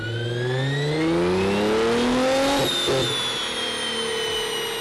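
Nissan GT-R's twin-turbo 3.8-litre V6 at full throttle on a chassis dyno, pitch rising steadily, then about three seconds in the pull breaks up with a brief stutter and the engine winds down with falling pitch, which the tuner takes for a boost cut at 5,600 rpm.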